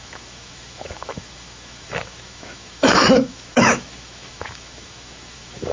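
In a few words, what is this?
cough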